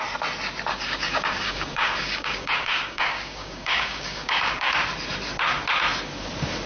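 Chalk writing on a chalkboard: a quick run of taps and short scratchy strokes, which stop about five and a half seconds in.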